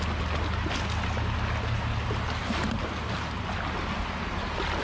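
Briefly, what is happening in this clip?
Shallow creek water sloshing and splashing as people wade and scoop for fish, with scattered short splashes over a steady low hum.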